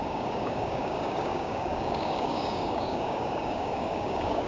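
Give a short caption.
Shallow river flowing over stones, a steady rushing of water.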